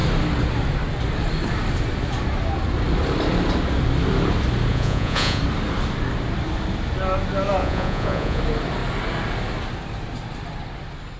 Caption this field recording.
Walking in the traditional market